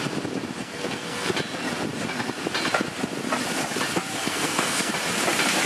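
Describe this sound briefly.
Steam locomotive 46233 'Duchess of Sutherland', an LMS Princess Coronation class Pacific, rolling slowly past with wheels clicking over the rail joints and pointwork.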